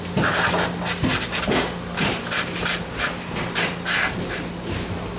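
Felt-tip marker drawn quickly across a drawing surface: a rapid, uneven series of short scratchy strokes, some squeaky, that stop about three and a half seconds in. A faint steady low hum runs underneath.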